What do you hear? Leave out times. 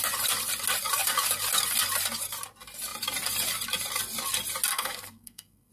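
Wire whisk beating a cold milk and cornstarch mixture in a stainless steel saucepan: rapid scraping with many sharp clicks of the wires against the pan.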